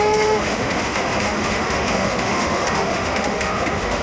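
Steady murmur of a ballpark crowd, with one short held shout from a spectator at the very start.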